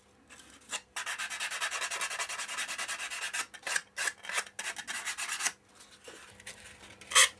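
Sandpaper rubbed back and forth along the dope-stiffened tissue edges of a balsa model tail surface, sanding them to a neat finish. Short scraping strokes run together into rapid continuous sanding for a couple of seconds, then come singly again, pause briefly, and return louder near the end.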